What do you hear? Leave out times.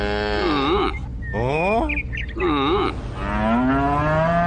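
Cattle mooing: three long drawn-out moos.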